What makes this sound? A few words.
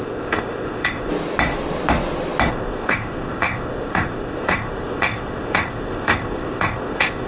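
forging hammer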